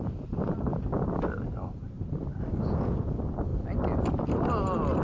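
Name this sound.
wind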